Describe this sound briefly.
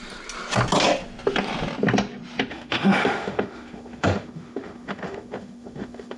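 Socket wrench clicking as a 13 mm bolt is run in and snugged down on the engine, with scattered clinks and knocks of metal tools against a faint steady hum.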